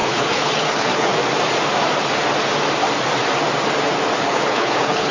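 Steady rush of churning seawater as rough waves surge along a ship's hull.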